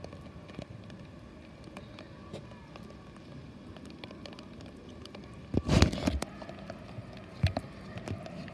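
Distant Airbus A330 jet engines at takeoff power, a steady faint rumble with a thin held whine, under rain. About five and a half seconds in, heavy running footsteps on wet pavement and camera knocks take over and are the loudest sound.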